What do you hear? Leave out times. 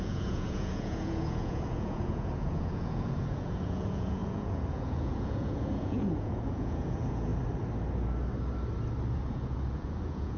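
Road traffic at a city intersection: cars and a van driving past, a steady rumble of engines and tyres.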